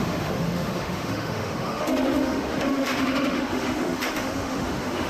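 Bolliger & Mabillard roller coaster train rolling along the track and onto its chain lift. A steady rumble is joined about one and a half seconds in by a low drone, with a few sharp metallic clacks about a second apart.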